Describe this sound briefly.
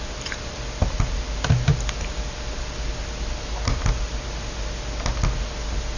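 Computer mouse clicking: about ten short, sharp clicks at irregular intervals, some in quick pairs, over a steady low hum.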